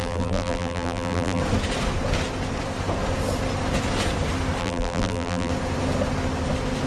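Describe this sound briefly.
Inside a small single-deck bus on the move.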